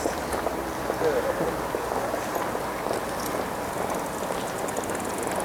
Berlin: Vermessungspunkt Maybachufer / Bürknerstraße - Klangvermessung Kreuzkölln ::: 27.10.2012 ::: 03:49